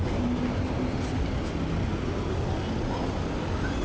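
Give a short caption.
Town-centre road traffic.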